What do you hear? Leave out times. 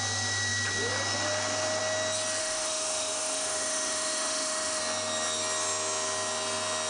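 Table saw and shop-vacuum dust extraction starting up.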